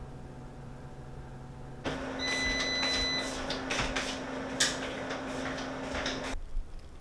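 A steady mechanical hum with scattered clicks and rustling, and a brief high whine, starting about one and a half seconds in and cutting off suddenly near the end.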